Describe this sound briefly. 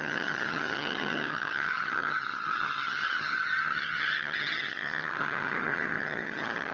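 Lada 2101 rally car driven hard and sliding: its four-cylinder engine revs up and down while the tyres squeal almost without a break, the squeal wavering in pitch.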